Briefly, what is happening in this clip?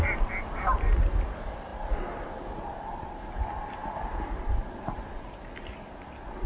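Small birds calling.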